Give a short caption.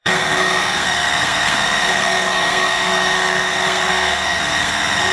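Dremel Moto-Saw scroll saw running steadily while cutting thin fibreboard.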